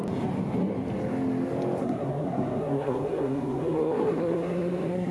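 Lexus RC F's 5.0-litre V8, heard from inside the cabin under hard acceleration. The engine note drops just after the start, then rises steadily in pitch for several seconds before dropping sharply again near the end.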